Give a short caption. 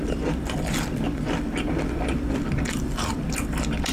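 Crunching bites and chewing of breaded deep-fried king prawns: the crisp coating cracks in irregular runs of crunches.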